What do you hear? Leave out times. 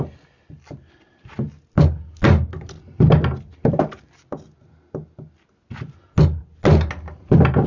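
Bunches of sharp wooden knocks as an XC75 steel neck knife is batoned into blocks of pine to split them, with short pauses between the runs of strikes.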